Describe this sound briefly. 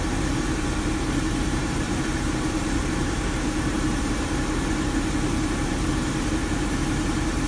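Street sweeper's engine running steadily, heard from inside the cab, with an even hum and no change in speed.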